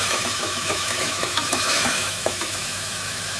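Beef bones sizzling as they fry in oil in a pressure cooker pot, stirred with a spatula that clicks and scrapes against the pot a few times.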